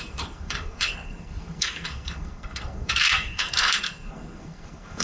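Irregular light metallic clinks and taps of hardware against the metal tubing of a chicken run door frame, some with a short ring, the loudest cluster about three seconds in.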